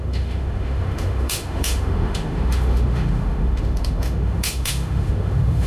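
Two pairs of sharp metallic clicks, a few seconds apart, from a click-type torque wrench as it reaches its set torque while bolts on an Isuzu Panther diesel engine's cylinder head are tightened.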